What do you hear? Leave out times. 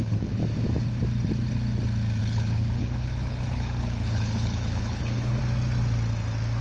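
McLaren 720S twin-turbo V8 idling steadily.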